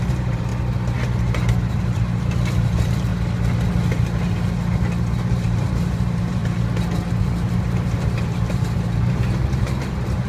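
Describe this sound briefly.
Miniature ride-on train heard from aboard while moving: a steady engine hum, with occasional light clicks and rattles.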